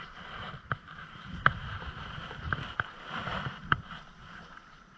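Water lapping and sloshing against a floating dock, with about five sharp clicks or knocks at uneven intervals and a low rumble of wind on the microphone.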